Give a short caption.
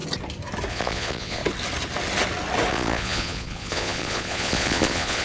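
Unboxing handling: a cardboard power-drill box opened by hand and plastic-bagged contents pulled out.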